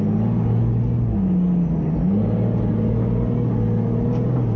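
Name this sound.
truck engine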